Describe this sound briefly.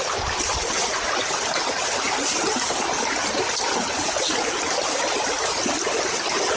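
Steady rush of a shallow stream running over rocks, with a few faint clicks.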